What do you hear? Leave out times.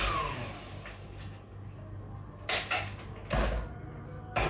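Electric hand mixer running steadily with a high whine.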